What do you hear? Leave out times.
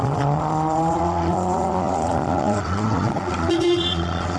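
Mazda pickup's V6 engine revving up under acceleration.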